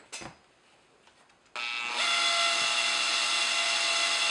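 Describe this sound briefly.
18-volt cordless drill set to its lowest speed, driving screws into a plastic housing.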